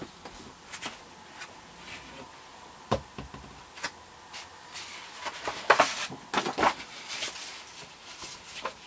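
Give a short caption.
A stamp stockbook being opened and its pages turned by hand.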